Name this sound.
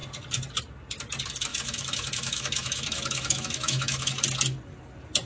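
whisk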